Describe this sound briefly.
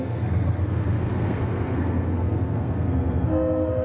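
Diesel locomotive air horn sounding a chord over the low rumble of the train.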